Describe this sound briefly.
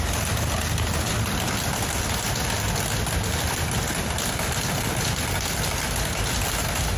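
Steady low engine-like rumble, as of a vehicle idling, with a fainter hiss over it and no change in level.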